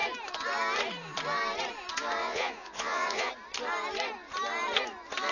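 A group of children shouting together in a rhythmic chant, about two shouts a second, like a crowd cheering someone on.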